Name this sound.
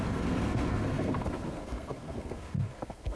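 outboard motor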